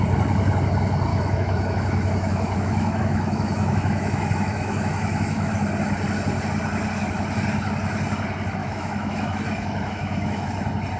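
New Holland CX5080 combine harvester running under load while harvesting wheat: a steady low engine and machinery drone that fades slightly as the combine moves away.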